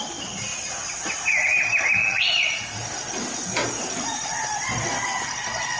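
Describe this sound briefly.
Roosters crowing several times at varying distances, with small birds chirping and trilling in between.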